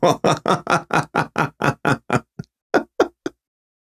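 A man laughing hard in a long run of quick, even 'ha' pulses, about six a second, which slow, thin out and stop about three and a half seconds in.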